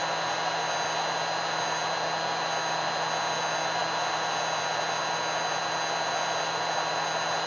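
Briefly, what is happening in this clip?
Heat gun blowing steadily while it melts a plastic fork. Its fan makes a constant rushing hiss with a steady motor whine on top, unchanging throughout.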